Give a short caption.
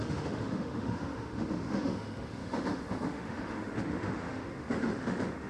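Rail noise inside the passenger car of a Korail Line 1 rheostat-controlled electric multiple unit running at speed: steady wheel-on-rail rumble with the clickety-clack of wheels over rail joints.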